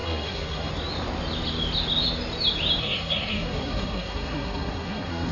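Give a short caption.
A small bird chirping.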